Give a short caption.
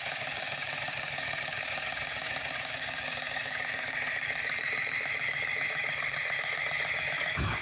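Georges Carette model 2317 vertical toy steam engine running steadily on live steam, with a fast, even mechanical beat.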